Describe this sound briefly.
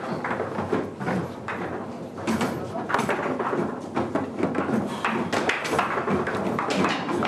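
Foosball table in play: the ball cracking off the player figures and rods knocking against the table, many sharp irregular clacks, over a steady background of people talking in a hall.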